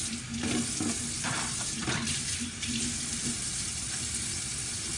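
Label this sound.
kitchen faucet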